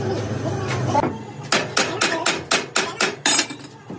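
A quick run of about eight sharp metallic knocks, roughly four a second, each with a short ring: metal struck or knocked against metal at a radial drill press. Before them, a low steady machine hum stops about a second in.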